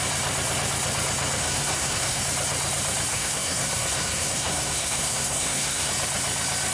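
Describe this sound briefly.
Band sawmill running steadily, its blade sawing through a crooked teak log: a steady machine hum under a broad hiss.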